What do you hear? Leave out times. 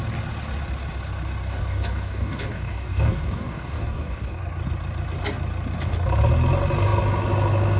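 Diesel engine of a JCB 3DX backhoe loader running, its note shifting several times as the loader drives up and raises its front bucket, with a Mahindra Arjun 555 tractor's diesel engine running alongside.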